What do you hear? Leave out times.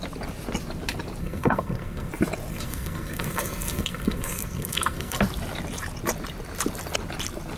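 Close-miked eating sounds: several people chewing and gnawing barbecued meat off the bone, with scattered wet clicks, smacks and crunches at irregular intervals.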